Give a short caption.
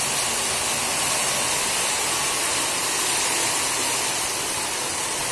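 Heavy rain pouring steadily, a dense, even rush of noise with no let-up.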